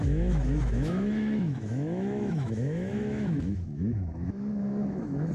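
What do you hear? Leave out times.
Snowmobile engine revved up and down over and over.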